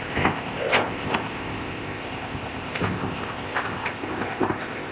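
Steady rush of the Swat River in flood, a wide, fast, muddy torrent, mixed with wind on the microphone. A few short knocks stand out, the loudest about half a second in.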